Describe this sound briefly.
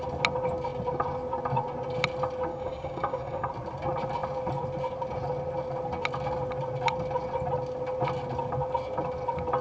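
Electric drive motor of a converted Allis-Chalmers Model G tractor running with a steady whine while cultivating with a basket weeder, over a low rumble and scattered clicks and rattles.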